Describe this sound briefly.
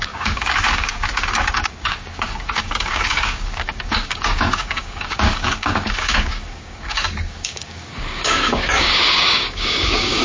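Small screws being driven into the plastic back case of a Radiomaster Boxer radio controller with a precision screwdriver: a run of quick light clicks and ticks.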